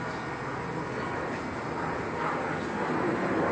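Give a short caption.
Heat gun blowing hot air onto a plastic bumper cover to soften the plastic for dent repair. The rushing grows louder.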